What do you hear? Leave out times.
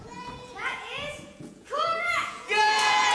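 A group of children shouting together on stage, in several loud outbursts.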